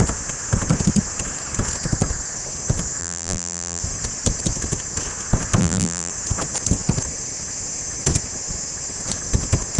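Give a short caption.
Computer keyboard keys being typed in short irregular runs of faint clicks, over a steady high-pitched hiss.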